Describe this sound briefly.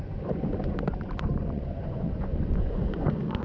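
Strong storm wind buffeting the microphone: a continuous low rumble with scattered sharp clicks and crackles.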